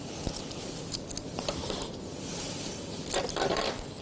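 Gloved hands pressing and spreading sticky date paste over dough on a wooden board: soft rustling, squishing and small clicks, with a louder short burst of handling noise about three and a half seconds in.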